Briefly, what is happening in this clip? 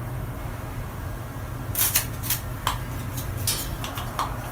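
A crow's beak tapping and pecking at a whole apple: several short clusters of sharp light clicks, the crow cautious with the apple.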